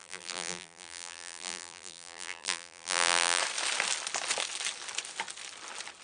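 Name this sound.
plastic bag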